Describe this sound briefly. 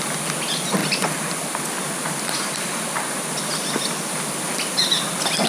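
Birds chirping and calling on and off over a steady hiss of light rain, with a few sharp taps of raindrops on the camera housing.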